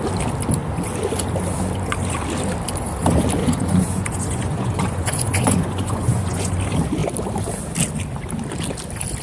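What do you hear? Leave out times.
Kayak paddling on calm water: faint, irregular small splashes and drips from the paddle blades, some sharper than others, over a low steady rumble.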